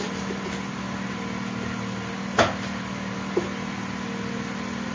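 A steady low mechanical hum, with one sharp click about two and a half seconds in and a fainter click about a second later.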